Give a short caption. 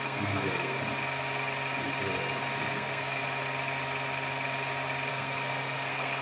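Steady whir of a small electric motor, with a constant low hum and a thin high tone over it.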